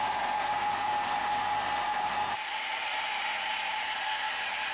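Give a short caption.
Hand-held hair dryer blowing steadily to dry a wet bird specimen's feathers.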